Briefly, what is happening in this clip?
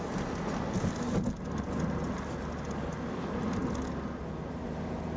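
Car driving at highway speed, heard from inside the cabin: a steady engine hum and tyre and road rumble.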